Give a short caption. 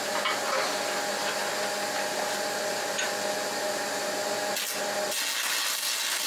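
Stick welder tack-welding the ends of a stacked steel Damascus billet held in a vise.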